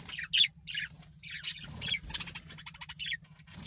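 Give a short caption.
Budgerigars chattering.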